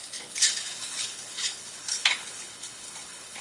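Small clicks and rustles of a flying clamp being fitted onto a racquet's main string and the string being handled, with a few sharp ticks about half a second in, around two seconds in and near the end.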